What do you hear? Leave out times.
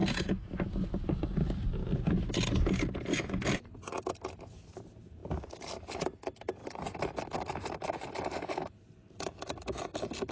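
Metal clicking and rattling from hand tools and steel bolts as the 12 mm rear-seat mounting bolts are loosened and taken out of the seat hinge brackets.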